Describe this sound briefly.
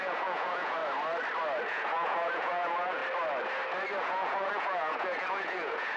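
Men's voices over a CB radio on channel 28 (27.285 MHz), carried in by distant skip and mixed with static.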